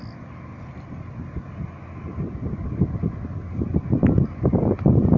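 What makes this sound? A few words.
wind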